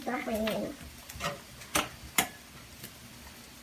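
A soft child's voice murmuring near the start, then a few short sharp clicks about half a second apart, then quiet.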